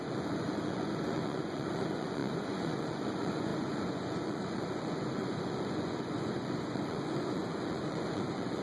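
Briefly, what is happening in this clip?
Helicopter in flight: a steady, even drone of engine and rotor noise with no change in level.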